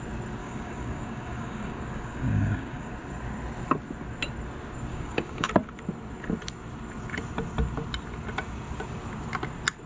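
Irregular light metallic clicks and taps of a screwdriver and hands working the water pump base plate off an outboard lower unit's driveshaft, over a steady high insect drone.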